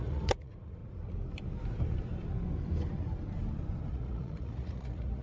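Car cabin rumble as the car rolls slowly: a steady low drone of engine and road noise heard from inside the car. A sharp click comes just under half a second in, after which the rumble is a little quieter.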